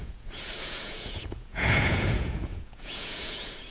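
A person breathing slowly and audibly while holding a yoga pose: soft, airy breaths in and out, each lasting about a second, with short pauses between them.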